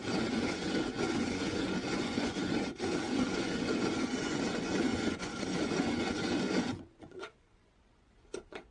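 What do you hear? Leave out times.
Vintage hand-cranked coffee grinder with a cast-iron hopper grinding whole coffee beans: a continuous rough, rasping crunch as the crank turns. It stops briefly a few times.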